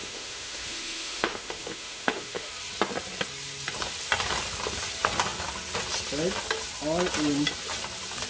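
Green onion, bell pepper and celery sizzling in oil in a pan while a wooden spatula stirs them, its edge knocking and scraping against the pan again and again over the steady sizzle.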